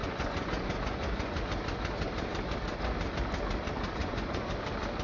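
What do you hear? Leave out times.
An engine idling steadily with an even, rapid chugging that does not change.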